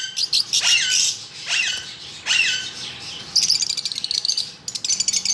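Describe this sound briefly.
A flock of Fischer's lovebirds calling nonstop: a stream of sharp, high-pitched chirps that each drop quickly in pitch, broken by short spells of rapid twittering.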